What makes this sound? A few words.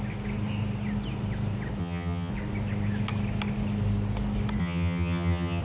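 birds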